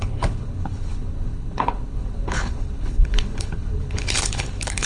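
Light clicks and rustles of trading cards being handled, then about four seconds in a trading card pack's plastic wrapper crinkles and begins to tear open, getting louder near the end.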